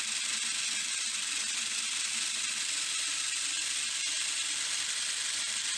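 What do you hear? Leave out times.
Small electric motor driving a homemade PVC engine-and-gearbox model, a steady whirring hiss with a light rattle of plastic gears.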